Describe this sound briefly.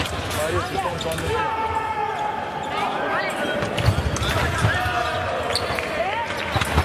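Sabre fencers' shoes squeaking and thudding on the piste during footwork, with several heavy stamps, amid voices in the hall.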